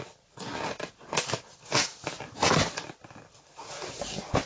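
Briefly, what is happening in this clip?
A cardboard package being pried and torn open with a spoon: irregular tearing and scraping.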